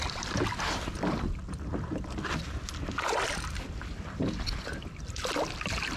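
Several short splashes at the water's surface as a hooked perch thrashes while being brought alongside an inflatable paddle board.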